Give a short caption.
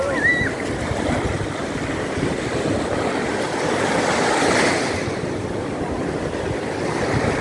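Small sea waves breaking and washing up a sandy beach.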